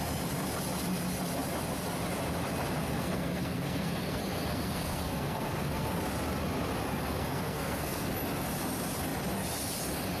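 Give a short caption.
Freight train's autorack cars rolling past, a steady rumble and rattle of steel wheels on rail.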